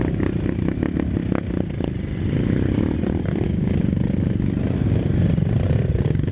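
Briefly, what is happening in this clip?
Dirt bike engine running at low speed on a rough wooded trail, with frequent knocks and clatter from the bike over the terrain.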